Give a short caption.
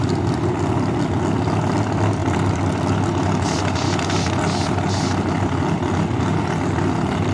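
Two Pro Outlaw 632 drag cars' big-block V8s running at the starting line.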